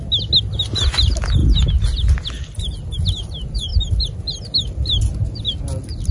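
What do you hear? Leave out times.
Several baby chicks peeping.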